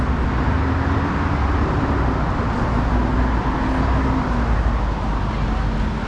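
City street traffic noise: a steady rumble of passing cars and buses with a low engine hum.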